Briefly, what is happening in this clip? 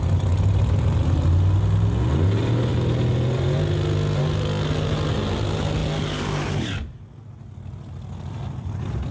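High-powered drag race car engines running loud.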